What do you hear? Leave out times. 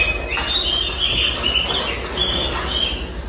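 Domestic canaries chirping: a run of short, quick chirps, many rising in pitch, with a few light clicks as a plastic nest bowl is fitted into a wire cage.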